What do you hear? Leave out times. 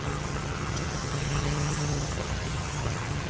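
A vehicle's engine running with a steady low rumble while driving, with the hiss of tyres on a wet road and rain, heard from inside the cab.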